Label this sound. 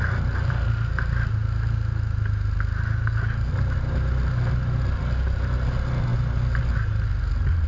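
side-by-side engine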